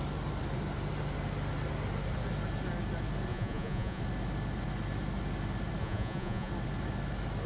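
Diesel engine idling steadily, an even low hum that does not change in pitch or level.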